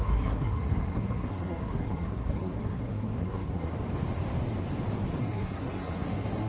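Steady rushing noise of surf breaking on the beach, with wind rumbling on the microphone.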